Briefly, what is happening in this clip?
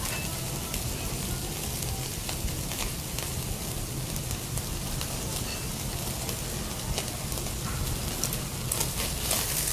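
Thick Matsusaka wagyu steak sizzling on a wire grill over charcoal, a steady hiss with scattered crackles and pops.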